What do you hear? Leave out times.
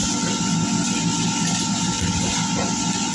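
Clear packing tape being picked at and peeled off a cardboard box, with irregular crackling and scratching of tape and cardboard and a few louder snaps. A steady hum runs underneath.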